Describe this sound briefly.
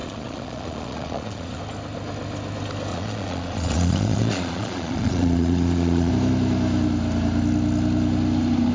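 Off-road buggy's 3.8 V6 engine running at low revs as it crawls over river gravel.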